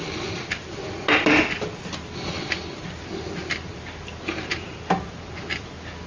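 Sharp plastic clicks and light knocks from a plastic squeeze bottle of ketchup being handled: two loud clicks close together about a second in, then a scattering of small ticks.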